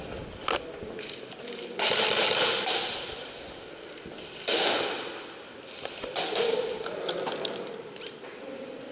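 Airsoft guns firing in a large echoing hall: a single sharp crack, then a quick run of cracks about two seconds in. A louder crack near five seconds fades away slowly, and a few more follow about a second and a half later.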